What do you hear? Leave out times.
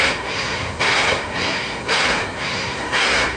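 A woman doing kapalabhati (breath of fire).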